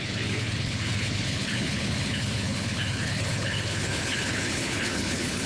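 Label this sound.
passenger train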